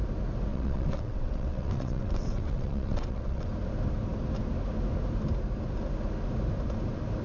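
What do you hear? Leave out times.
Steady low rumble and hum of an airliner rolling along the runway after touchdown, heard inside the cockpit.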